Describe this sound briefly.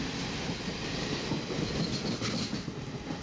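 Indian Railways passenger train running on the rails, with dense wheel-and-coach rumble throughout.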